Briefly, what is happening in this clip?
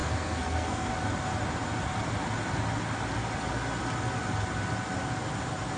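Steady running noise of a hydrogen electrolysis generator unit: a constant low rumble with a faint high whine over it.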